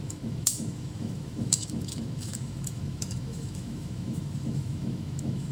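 Plastic pry tool clicking against a laptop motherboard's flat-cable connector latches: a handful of short, sharp clicks, the loudest about half a second in, over a steady low hum.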